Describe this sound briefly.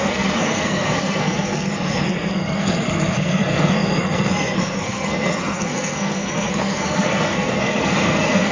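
Jet engines of a radio-controlled Mibo A-10 model aircraft, heard from under its belly while it taxis.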